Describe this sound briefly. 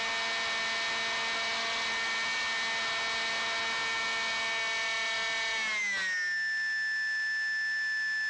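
ParkZone Stryker's electric motor and pusher propeller whining in flight, the pitch changing in steps with the throttle.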